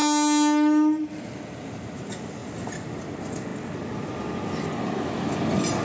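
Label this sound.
train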